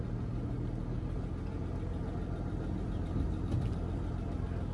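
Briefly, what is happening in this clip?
A vehicle engine idling steadily: a low, even hum that holds one pitch, with no revving.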